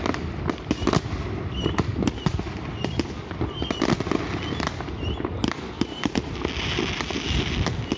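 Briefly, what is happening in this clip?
Fireworks display: a dense, unbroken barrage of aerial shells and rockets bursting, many rapid bangs and crackles piling over one another.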